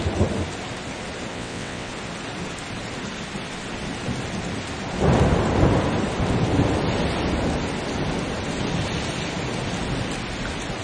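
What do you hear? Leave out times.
Thunderstorm.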